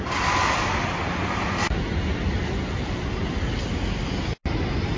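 Road traffic on a rain-wet city street: a steady low rumble of passing cars and buses, with a hiss lasting about a second and a half just after the start. The sound cuts out for a split second near the end.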